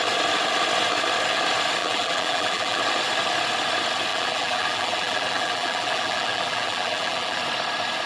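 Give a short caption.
Several metal fidget spinners spinning together on a tabletop, their bearings making a steady whir that slowly fades as they spin down.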